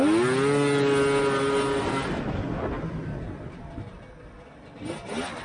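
Polaris Indy 650 three-cylinder two-stroke snowmobile engine with triple expansion-chamber pipes, hit to full throttle from idle: the note sweeps up sharply and holds high, falls away off the throttle, and rises again on a second hit near the end. It revs cleanly with no bog, the sign of a crisp, well-set carburettor tune.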